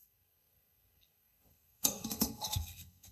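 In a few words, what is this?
basket strainer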